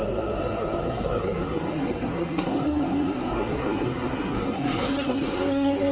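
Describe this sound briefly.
50cc motorcycle engine running under way.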